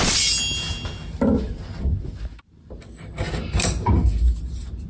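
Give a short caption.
Wooden chopsticks being laid down and handled on a cutting board: a handful of sharp knocks and clacks.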